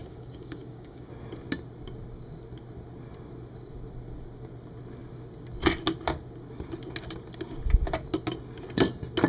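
Small metal pliers clicking and scraping against the circuit board and plastic case inside a bug zapper racket's handle, while trying to grip a resistor in a tight space. The taps come in clusters about six seconds in and again near the end, with a soft low bump about eight seconds in.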